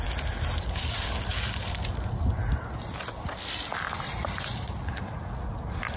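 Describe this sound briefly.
Footsteps rustling and crunching irregularly through dry fallen leaves.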